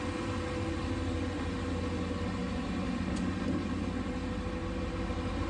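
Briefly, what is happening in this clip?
Turbocharged 6.0-litre LS V8 idling steadily.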